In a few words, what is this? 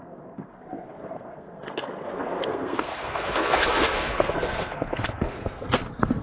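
wind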